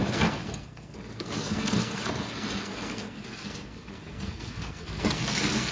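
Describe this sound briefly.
Hydraulic excavator's diesel engine running under load, with repeated surges of the steel bucket scraping and crunching through dirt and broken concrete slabs with rebar.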